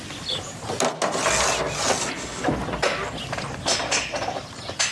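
Gear and stones being handled and set down in a small fishing boat at its mooring: a handful of sharp knocks and clunks, about five, with rustling between them.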